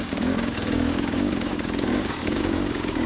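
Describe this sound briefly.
KTM 300 XC-W two-stroke dirt bike engine ridden at low speed, the revs rising and falling over and over as the throttle is opened and closed, with short dips in between.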